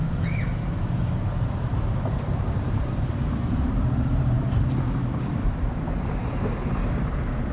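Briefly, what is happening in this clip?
Steady traffic at a busy city intersection: a continuous low rumble of passing cars and buses.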